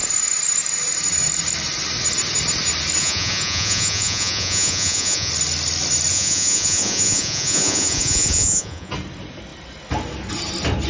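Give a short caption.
Special-purpose drilling and tapping machine running, with a steady mechanical hum and hiss as its spindle heads work a clamped part.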